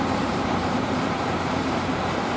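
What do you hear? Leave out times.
A steady mechanical rumble with a low hum, unbroken and even in level.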